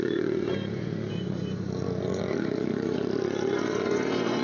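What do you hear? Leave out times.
Hi Speed Infinity 150cc motorcycle engine running under way, its pitch slowly rising and falling as it speeds up and eases off.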